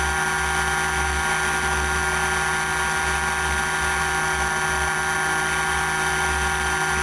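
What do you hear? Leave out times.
Multirotor drone's electric motors and propellers whining steadily, heard close from the drone's own camera: several steady tones over a low hum, holding the same pitch throughout.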